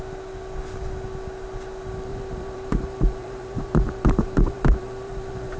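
A series of about six sharp knocks, bunched between about three and five seconds in, over a steady hum from the switched-on tube radio.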